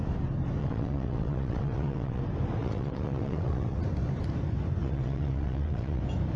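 Refrigeration vacuum pump running steadily with a low, even hum, pulling a vacuum on the water dispenser's refrigerant system through the manifold gauges ahead of the freon charge.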